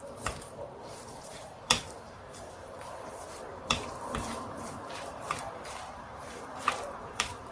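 Chopsticks mixing grated zucchini and carrot in a glass baking dish: faint stirring with a scattering of sharp clicks from the chopsticks. The loudest click comes about one and a half seconds in, and several come close together near the end.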